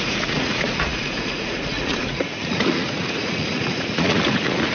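YT Jeffsy 27 mountain bike rolling down a dirt trail: steady tyre noise over packed dirt and leaf litter, with a few light clicks and rattles from the bike.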